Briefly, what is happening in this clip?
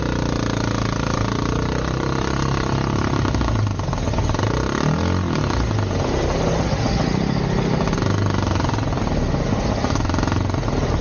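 Motorcycle engine running in slow stop-and-go city traffic, its pitch repeatedly rising and falling, with other traffic around it.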